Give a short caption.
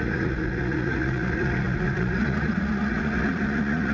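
Race car engine heard from the open cockpit, running at high revs under full throttle with wind and road noise.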